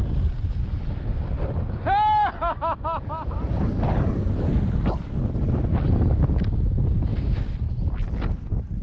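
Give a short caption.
Strong wind buffeting an action camera's microphone. Over it come stretches of hissing scrape from a snowboard edge carving across firm, wind-packed snow.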